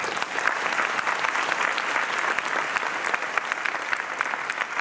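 Audience applauding, with steady, dense clapping.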